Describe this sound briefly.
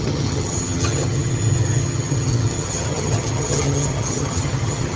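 Engine and road noise from a moving songthaew pickup-truck bus as heard from its open rear passenger bay: a steady low engine hum over tyre and wind noise and surrounding traffic.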